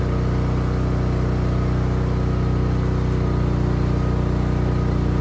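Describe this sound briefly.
Gas engine of a Wolfe Ridge 28-ton high-output log splitter running steadily, with a couple of brief sharp knocks along the way.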